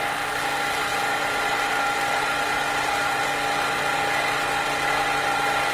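Milling machine running steadily with a constant whine, its end mill taking a light cut in a folding-knife liner as the rotary table is turned back, relieving the area around the pivot.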